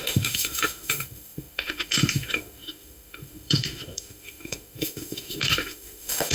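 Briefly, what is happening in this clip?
Top-feed fuel rail and fuel injectors being pushed together by hand: irregular clicks, knocks and scrapes of metal and plastic parts, with a few sharper knocks along the way.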